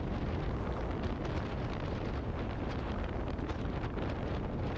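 Strong storm wind buffeting the microphone: a loud, steady low rumble of wind noise.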